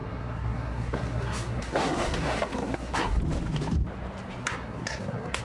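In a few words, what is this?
trash bag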